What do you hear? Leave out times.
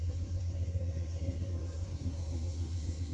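Amtrak diesel locomotive running steadily beside the platform: a loud, steady low drone with a rapid flutter and a few steady higher tones over it.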